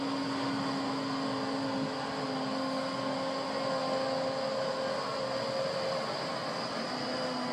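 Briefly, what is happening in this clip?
Volvo FH16 750 log truck's 16-litre straight-six diesel running as the loaded truck drives slowly up and past. It makes a steady drone with a held whine that drifts slightly in pitch.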